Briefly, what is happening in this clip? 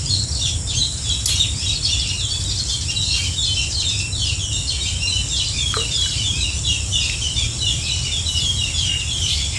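Outdoor rural ambience: birds chirping and calling over a steady high insect buzz.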